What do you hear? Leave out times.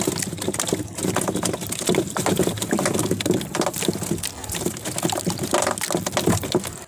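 Irregular patter, splashes and small knocks from water around a small outrigger boat as a handline is hauled in hand over hand and a hooked fish is swung aboard.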